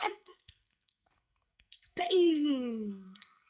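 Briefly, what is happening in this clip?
A child's voice making wordless vocal sounds.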